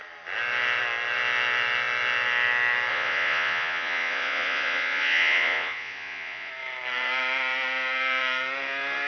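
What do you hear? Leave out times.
Twin McCulloch 5.3 cubic-inch two-stroke converted chainsaw engines on a vintage rear-engine racing kart, run flat out on the track.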